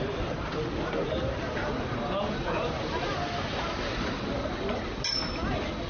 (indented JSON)
{
  "title": "langenfeld, wasserskianlage",
  "date": "2008-04-19 10:45:00",
  "description": "mittags an der wasserskianlage, saisoneröffnung, menschen in warteschlange, mtorenbewegung, abgleiten und einsprünge ins wasser\nproject: : resonanzen - neanderland - social ambiences/ listen to the people - in & outdoor nearfield recordings",
  "latitude": "51.11",
  "longitude": "6.91",
  "altitude": "42",
  "timezone": "Europe/Berlin"
}